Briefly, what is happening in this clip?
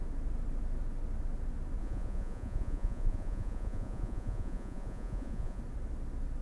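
Steady low road and engine rumble inside a car cruising at about 55 mph on a highway, picked up by a dashcam microphone.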